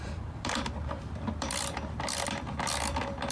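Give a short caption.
Hand ratchet wrench clicking in about five short strokes as it backs out a bolt holding the plastic bucket seat to the trike frame.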